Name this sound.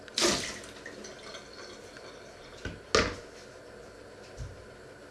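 kitchen sink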